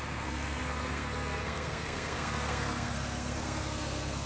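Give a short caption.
Diesel engine of a D20P crawler bulldozer running continuously as it works, its low note rising and falling with the load.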